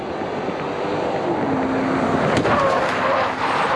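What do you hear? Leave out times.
A car in a rollover crash test.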